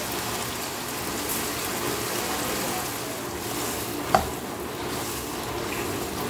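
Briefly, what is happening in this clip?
Rice vermicelli sizzling steadily in a wok as it is stir-fried, with a few sharp knocks.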